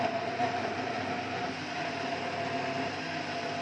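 Small countertop blender running steadily at full speed, its motor whining as it blends frozen milk, banana pieces and milk in the plastic jug.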